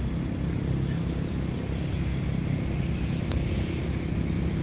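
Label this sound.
vehicle engine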